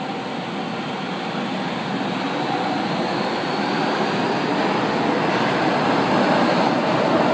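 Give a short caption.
Metro train pulling out of an underground station, its rumble and motor whine growing louder as it gathers speed. After a sudden cut, another metro train approaches on the far track with a faint high squeal.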